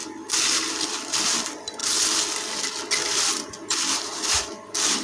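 A spoon tossing crisp fried rice-flour kurkure sticks over a paper towel in a pan, mixing them: dry rustling and scraping in repeated strokes.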